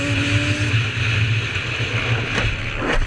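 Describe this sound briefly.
Sport quad's engine running at speed with heavy wind noise, its pitch rising and falling.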